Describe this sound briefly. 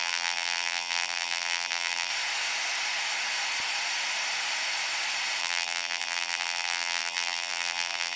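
Electric drill running steadily at high speed with a steady whine, spinning a photoresist-coated circuit board to spread the ink thin.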